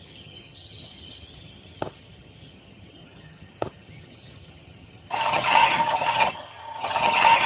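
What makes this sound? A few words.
hand pump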